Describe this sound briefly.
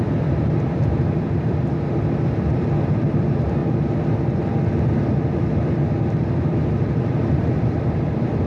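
Car driving at motorway speed: steady tyre and road noise with a low engine drone, unchanging throughout.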